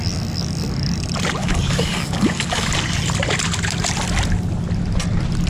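A hooked cisco splashing at the water's surface as it is reeled in beside the boat: a run of irregular sharp splashes starting about one and a half seconds in, over a steady low hum.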